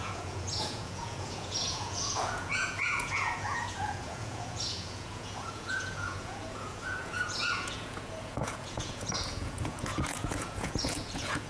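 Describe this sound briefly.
A rabbit biting and crunching raw cauliflower close to the microphone, in clusters of sharp crisp crunches, with birds chirping in the background over a steady low hum.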